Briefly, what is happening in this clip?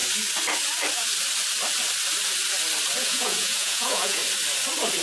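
Thin slices of raw beef brisket (chadolbaegi) sizzling on a hot grill plate over charcoal: a steady, even hiss, with a murmur of voices underneath.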